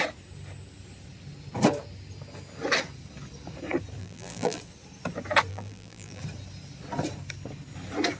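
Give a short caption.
Shovels scooping and scraping mulch out of a pickup truck bed and tipping it into a wheelbarrow.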